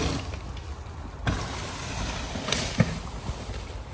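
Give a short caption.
Mountain bike riding over a dirt trail thick with dry fallen leaves: tyres rolling through the leaf litter, with a few sharp knocks from the bike.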